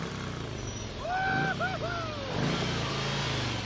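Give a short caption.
Cruiser motorcycle engine running as the bike rides up and slows to a stop, its revs rising and falling.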